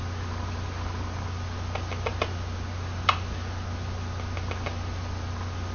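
Indian ringneck parakeet giving beak kisses, a scatter of short sharp beak clicks and smacks, a few close together and a couple louder, over a steady low electrical hum.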